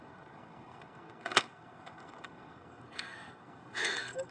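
A single sharp click about one and a half seconds in, then two short soft hisses near the end.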